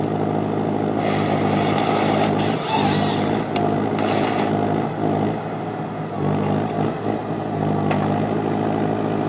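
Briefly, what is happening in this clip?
Timbear tracked forestry harvester's engine running steadily under hydraulic load, its note shifting as the crane and harvester head work.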